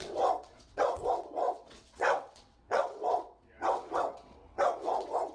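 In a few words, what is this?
dog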